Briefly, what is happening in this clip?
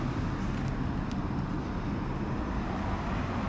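Steady road traffic noise, with vehicles running and slow swells as they pass.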